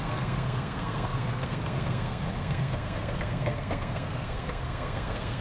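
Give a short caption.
Longboard wheels rolling over a concrete sidewalk: a steady low rumble, with occasional light clacks as the wheels cross the joints between slabs.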